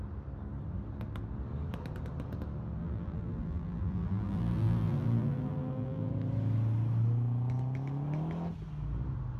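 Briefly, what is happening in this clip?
Sports cars driving past one after another, their engines revving up and falling back as each accelerates by, with a few sharp cracks among them.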